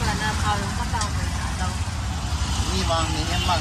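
Auto-rickshaw engine running with a steady low drone while riding in traffic, heard from inside the open passenger cabin.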